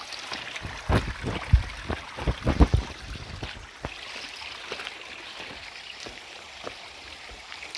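Footsteps on a rough, stony hill track over a steady hiss, with a run of heavy low thumps between about one and three seconds in.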